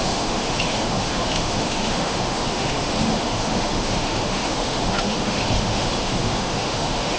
Cave Hill Mountain
I recorded this near a little water stream.